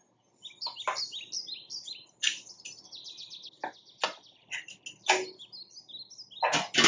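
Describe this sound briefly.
Small birds chirping and singing in repeated short phrases.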